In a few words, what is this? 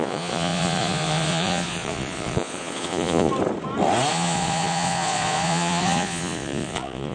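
chainsaw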